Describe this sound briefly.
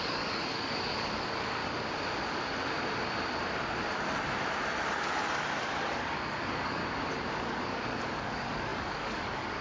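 Street traffic: buses and cars passing on a wet road, a steady hiss of tyres and engines.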